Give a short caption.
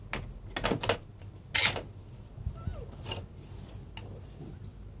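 Ratchet and socket working on the front sprocket nut of a Suzuki Bandit 600 as it is tightened: scattered metal clicks.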